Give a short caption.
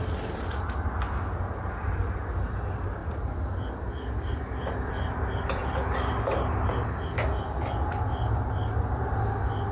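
Small birds chirping, with short high notes scattered throughout, over an insect chirp that repeats in an even pulse. A steady low rumble runs underneath.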